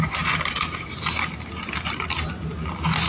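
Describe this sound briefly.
Printed paper parts being folded and pressed by hand: irregular crinkling and rustling with many small clicks and crackles.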